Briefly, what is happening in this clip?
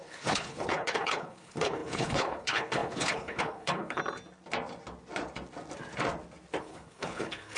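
Spanner working the nut off a bolt that holds a wheelbarrow's thin sheet-steel tray to its tubular frame: a steady run of rapid metallic clicks and knocks, with the tray and frame rattling as the nut is turned.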